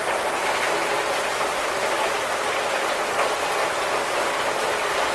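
Heavy rain pouring down steadily on trees and lawn in a thunderstorm: an even, unbroken hiss.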